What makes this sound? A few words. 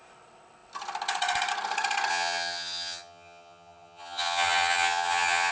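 wood lathe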